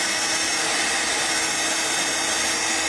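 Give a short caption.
Craft heat tool blowing hot air with a steady rushing sound and a low steady hum, drying wet ink on watercolour paper.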